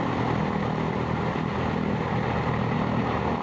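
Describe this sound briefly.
Ilyushin Il-14's Shvetsov ASh-82T radial piston engine running steadily at idle, with the propeller turning.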